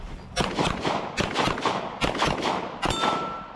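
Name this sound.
gunshots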